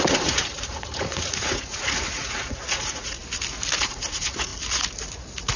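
Gloved hands picking a cluster of wild mushrooms from moss and leaf litter and breaking it apart: faint rustling, tearing and small crackling ticks, with one sharp click right at the start.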